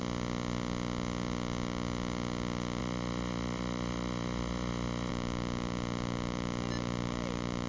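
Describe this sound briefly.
A steady electrical hum made of many fixed tones at once, unchanging throughout.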